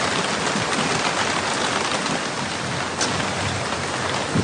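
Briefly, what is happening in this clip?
Monsoon rain falling steadily on trees and foliage as a dense, even hiss.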